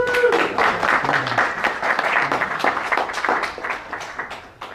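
A small audience applauding: many hands clapping, thinning out and fading near the end. One voice gives a short call just as the clapping starts.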